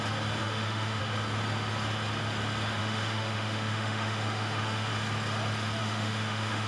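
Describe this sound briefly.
An engine running steadily at one constant speed: a low, even hum with a faint high whine above it and a hiss of noise over it.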